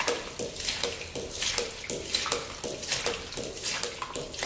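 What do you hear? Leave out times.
Gasoline running from a siphon hose into a plastic drain pan, splashing and gurgling in uneven spurts: old fuel being drained out of an ATV's tank.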